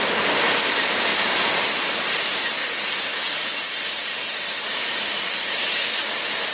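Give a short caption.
A freight train's coal hopper cars rolling past with steady wheel and rail noise.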